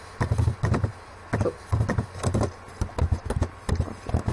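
Typing on a computer keyboard: irregular clusters of key clicks.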